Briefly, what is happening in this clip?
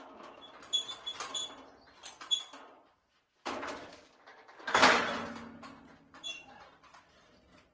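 Steel scaffolding parts clanking and knocking together as they are handled and fitted, metal ringing after the hits.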